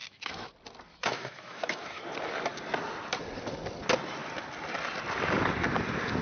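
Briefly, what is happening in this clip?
Skateboard on concrete.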